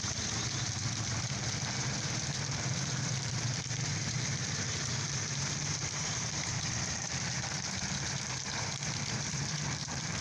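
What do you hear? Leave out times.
Heavy rain falling steadily on a flooded street and pavement: a constant, unbroken hiss with a low steady rumble beneath it.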